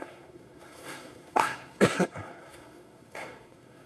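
A person coughing a couple of times, short and sudden, about halfway through.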